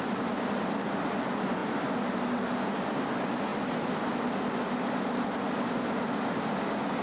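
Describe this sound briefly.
Hyundai Rotem Class 321000 electric multiple-unit train pulling slowly into a platform.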